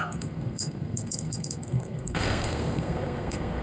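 Fly-tying thread wrapped tightly over craft foam on a hook, making faint, irregular high ticks and clicks as it is pulled under heavy tension.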